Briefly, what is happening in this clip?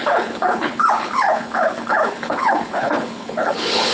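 Three-week-old Labrador retriever puppies whining and squealing.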